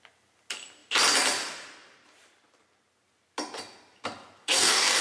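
Cordless impact wrench driving in a harness bar mounting bolt with a socket. A short blip on the trigger is followed by a hard run of about half a second, then it happens again near the end after two more short blips.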